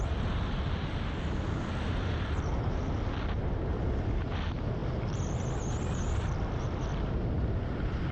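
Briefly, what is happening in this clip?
Wind buffeting a GoPro's microphone at skiing speed.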